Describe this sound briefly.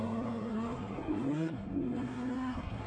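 Yamaha YZ250 two-stroke dirt bike engine revving up and down under throttle as it is ridden. Its pitch keeps climbing and falling.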